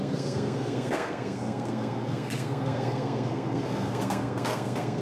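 A steady low machine hum fills the room, with a few light clicks and knocks from the knife and hook on the meat and table.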